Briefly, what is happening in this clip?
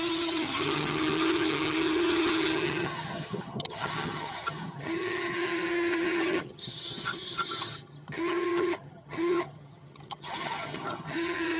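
Electric motors and gearboxes of a remote-control Caterpillar excavator model whining in short stop-start bursts as its arm and tracks are worked.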